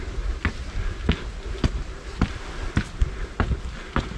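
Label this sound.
footsteps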